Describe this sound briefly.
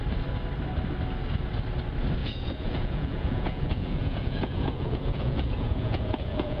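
JR West 681 series electric train running past close by at low speed, its wheels clicking over rail joints.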